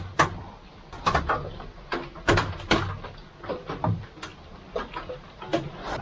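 Irregular clicks and knocks of small parts being handled and fitted at the carburettor and air-filter mounting of a Briggs & Stratton Vanguard 6 HP generator engine.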